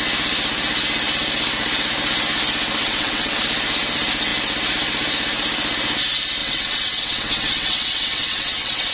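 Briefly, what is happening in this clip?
Stationary single-cylinder diesel engine running steadily, driving a circular table saw that rips a coconut palm trunk lengthwise; the blade's cutting hiss drops away briefly a few times between cuts.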